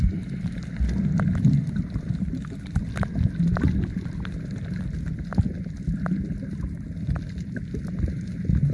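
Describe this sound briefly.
Muffled underwater sound from a camera held below the surface.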